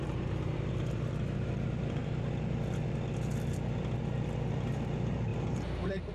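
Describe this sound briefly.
Car engine and road noise heard from inside the cabin: a steady low hum.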